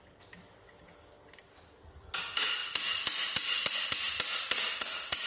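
Rapid, evenly spaced metallic strikes with a ringing tone, about six a second, starting a little over two seconds in: a steel hand tool being worked on the stripped engine's crankcase and crankshaft.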